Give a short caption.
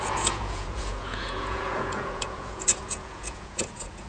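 Hacksaw blade scraping and clicking in the slots between the copper commutator segments of a Bosch starter motor armature, clearing out dirt to reduce arcing across the segments.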